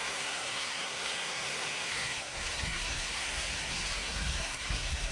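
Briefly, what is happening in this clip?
A loud, steady hiss like rushing air or gas.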